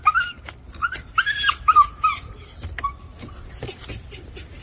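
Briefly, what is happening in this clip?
A dog whimpering in short, high-pitched cries that rise and fall, coming in quick runs with pauses between them, with scattered clicks and rustles.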